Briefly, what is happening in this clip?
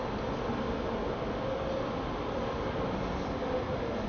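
Workshop overhead crane carrying a bare 400 kg train axle.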